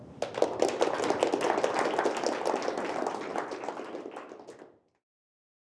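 Audience applauding, starting about half a second in and cutting off abruptly about five seconds in.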